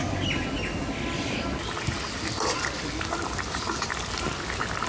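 Fish curry bubbling in an iron kadai over a wood fire. From about two seconds in there are scattered sharp clicks, with one louder knock about halfway through.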